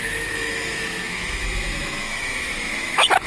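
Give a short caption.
Ocean wave crashing over a sandbag jetty and spraying the camera.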